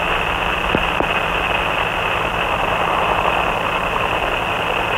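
Steady hiss and static of an open air-to-ground radio channel between transmissions, with two short clicks about a second in.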